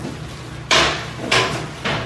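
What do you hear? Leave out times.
Plastic-wrapped metal sewing-table parts being handled and pulled out of a large cardboard box.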